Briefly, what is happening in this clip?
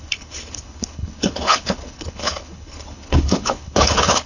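A cockatiel pecking and scratching inside a brown paper grocery bag: irregular sharp taps and clicks of beak and claws on the paper, with a few longer paper rustles and crinkles along the way.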